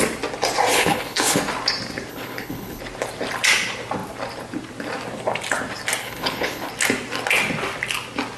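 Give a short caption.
Close-up eating sounds: chewing stewed lamb rib meat and rice, with chopsticks clicking against the bowls and plate.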